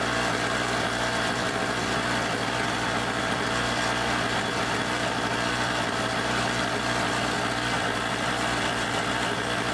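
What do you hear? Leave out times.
Storm Cat 800-watt 63cc two-stroke portable generator engine running steadily at a constant speed.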